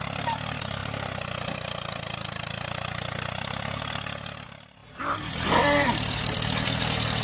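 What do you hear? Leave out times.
Toy tractor engine sound running steadily, an engine-like drone broken by several abrupt cuts.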